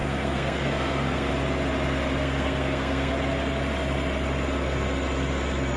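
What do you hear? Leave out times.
Heavy diesel engines of a Caterpillar D6G crawler bulldozer and a Hitachi 200 excavator running steadily while the machines work in deep mud.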